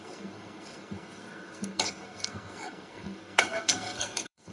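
A metal spoon stirring and scraping dried neem flowers around a dry kadai, with occasional clinks of spoon on pan that are louder about two seconds in and near the end. The flowers are being dry-roasted without oil on low heat, so there is no sizzle.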